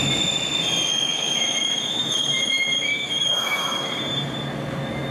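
A 7000-series subway train braking into an underground station platform, with a high, steady metallic squeal from its running gear over the rumble of the wheels. The squeal dies away near the end as the train comes almost to a stop.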